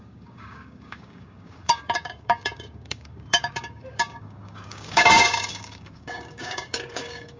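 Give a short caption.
An aluminium cooking pot and a metal ladle clinking, knocking and scraping on a charcoal stove, in a string of sharp, irregular clinks.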